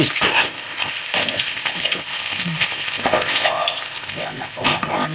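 Slices of tempeh sizzling as they fry in hot oil in a wok, with a few sharp clicks over the steady sizzle.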